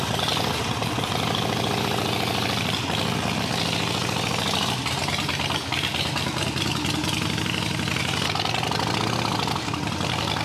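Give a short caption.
Harley-Davidson Forty-Eight's V-twin, fitted with a Vance & Hines exhaust, started after a few clicks.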